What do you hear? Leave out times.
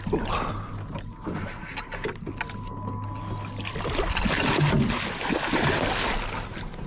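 A hooked barramundi splashing and thrashing at the water's surface beside the boat.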